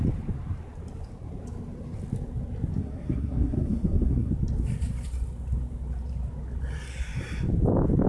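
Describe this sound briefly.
Wind buffeting the camera microphone: a low rumble that swells and fades in gusts.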